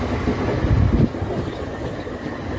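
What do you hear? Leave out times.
Southern Class 377 Electrostar electric train running past on the rails, with a continuous rumble of wheels on track.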